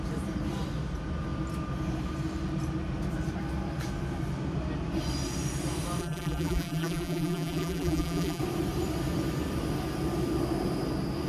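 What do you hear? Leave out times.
SNCF Z 20900 double-deck electric train running, heard from aboard: a steady, loud rumble of the wheels on the track.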